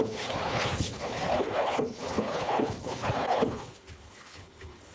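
Soaked rice being ground wet in a hand-turned stone grinder, the cylindrical stone crunching and squishing the grains against the stone basin. The strokes are rhythmic, about two or three a second, and fade out about three and a half seconds in.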